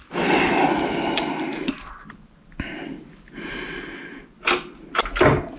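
A person's long breath out, then two shorter, fainter breaths. Near the end come a few sharp metal clicks and knocks as the electric-motor rotor is fitted onto the ram of a hydraulic press.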